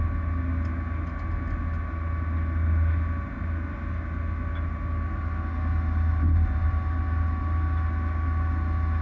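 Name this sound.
aircraft engine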